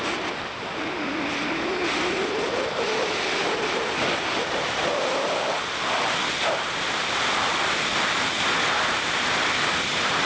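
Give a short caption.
Heavy wind rush over the microphone of a moving motorcycle. Underneath it, the BMW G650GS's single-cylinder engine runs, its pitch rising and falling as the revs change.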